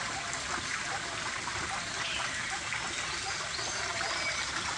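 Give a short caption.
Steady rush of a river's flowing water, with a few faint high chirps over it.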